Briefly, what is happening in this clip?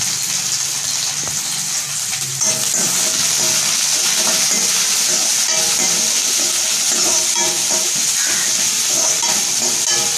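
Chopped onions, ginger and green chilli sizzling in hot sesame oil in a metal kadai.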